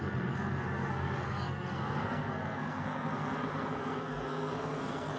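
Several flat-bottom inboard race boats running together at full throttle as they pass close by, a loud steady engine blare; the sound cuts off abruptly near the end.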